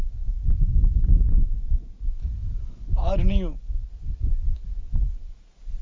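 Wind buffeting the microphone in uneven low rumbling gusts, with a man's voice briefly sounding one drawn-out word a little past halfway.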